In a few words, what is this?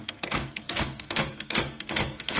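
coffee grinder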